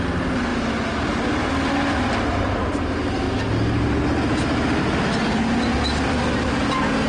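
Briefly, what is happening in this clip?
ZIL-131 6x6 truck's engine revving.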